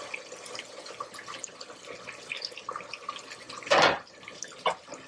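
Risotto rice and stock simmering in a pot on the stove, a steady sizzle and bubbling with faint crackles. About four seconds in, a brief louder splash as a ladle of hot stock is poured into the rice.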